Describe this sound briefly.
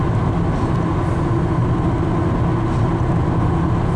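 Steady road noise from inside a car driving at highway speed: an unbroken low drone of tyres and engine.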